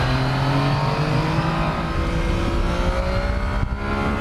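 Yamaha MT-09 three-cylinder motorcycle engine pulling under acceleration, its pitch climbing steadily through the quiet aftermarket exhaust, with a brief break about four seconds in as it shifts up a gear.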